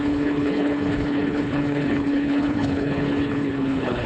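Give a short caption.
Onboard sound of a radio-controlled scale de Havilland Tiger Moth's motor and propeller in flight, a steady hum.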